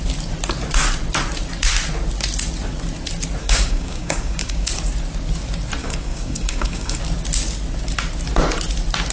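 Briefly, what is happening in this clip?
Wood fire crackling in a brick fireplace: irregular sharp snaps and pops from the burning firewood, with a handful of louder pops scattered through, over a steady low rumble.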